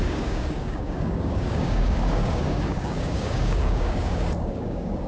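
A heavy torrent of water gushing and spraying: a loud, steady rush with a deep rumble underneath, easing slightly near the end.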